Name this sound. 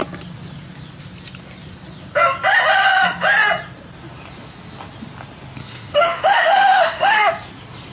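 rooster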